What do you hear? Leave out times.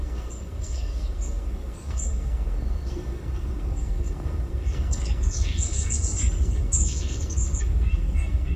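Songbirds chirping and trilling on and off over a low steady rumble.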